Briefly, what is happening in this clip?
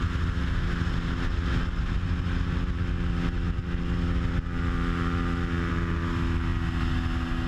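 Bajaj Pulsar 200's stock single-cylinder four-stroke engine running hard at racing speed through an aftermarket exhaust, its pitch dropping and climbing again a few times as it shifts gears. Wind rushes over the microphone throughout.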